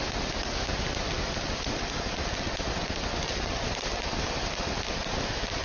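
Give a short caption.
Small campfire of dry twigs and kindling crackling as it catches, with sharp pops scattered irregularly through.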